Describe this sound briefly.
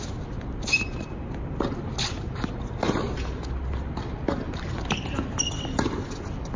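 Tennis rally on a hard court.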